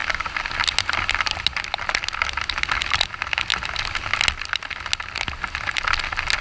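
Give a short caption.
Heavy rain striking the camera up close while riding a motorcycle: a dense, irregular crackle of raindrop hits over a steady low rumble.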